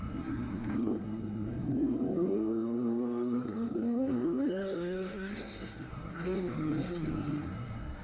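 Dirt bike engine heard from on board the bike, revving up and down with the throttle while riding a motocross lap; the pitch climbs sharply about one and a half seconds in, then rises and falls again through the rest of the run.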